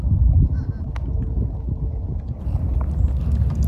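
Low wind rumble buffeting a phone microphone, loudest just over half a second in, with a faint short bird call about a second in.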